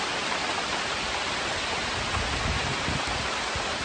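Steady hiss of rain falling on the surface of a creek, with a brief low rumble a little past halfway.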